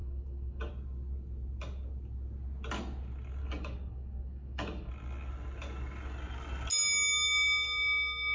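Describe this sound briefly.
Danish J.P. Arboe grandfather clock ticking steadily.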